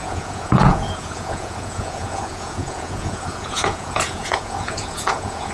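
Hockey trading cards being handled and flipped through by hand, with one loud knock about half a second in and several light clicks of cards later on.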